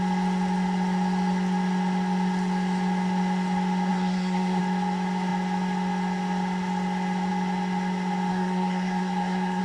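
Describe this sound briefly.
Steady low hum of an egg incubator's running fan, with a few faint clicks scattered through it.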